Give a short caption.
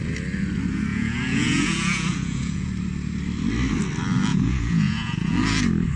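Several motocross dirt bikes riding laps, their engines revving. The overlapping engine notes repeatedly rise and fall as the riders accelerate and ease off.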